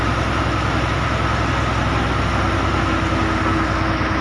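Engine of a bus running steadily with road noise on a wet road, heard from inside the cabin.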